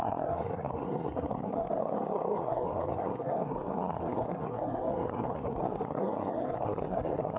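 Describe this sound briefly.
Car driving at a steady pace: continuous engine and road noise with a hum that drifts slowly up and down in pitch.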